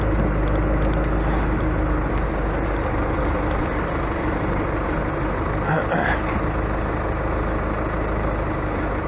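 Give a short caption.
A vehicle's engine running steadily at idle.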